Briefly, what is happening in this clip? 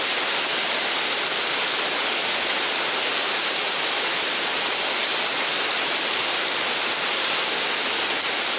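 Loud, steady rush of fast water from a waterfall and its rapids.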